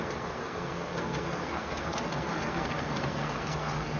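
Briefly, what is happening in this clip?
Model train running on the layout's track: the wheels click over the rail joints over a steady low motor hum.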